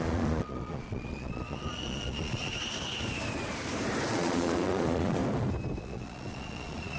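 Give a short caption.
Jet engines of F-35 fighters on approach to a carrier deck: a loud roar with a high whine that rises and falls several times as jets come in and pass.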